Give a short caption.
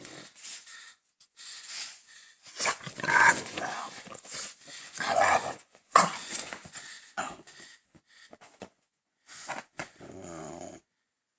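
Two French bulldogs, an adult and a puppy, play-fighting and growling in irregular bursts with short pauses between them.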